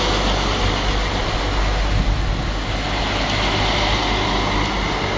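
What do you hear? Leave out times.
London Midland Class 172 Turbostar diesel multiple unit pulling out of the platform, its underfloor diesel engines running under power with the wheels rumbling on the rails.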